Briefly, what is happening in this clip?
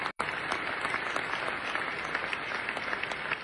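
Large audience applauding: dense, steady clapping from many hands.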